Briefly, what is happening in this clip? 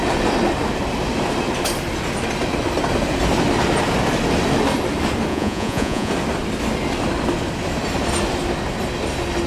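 Covered hopper cars of a freight grain train rolling steadily past, steel wheels running over the rails with a continuous rumble, occasional sharp clicks and a steady tone underneath.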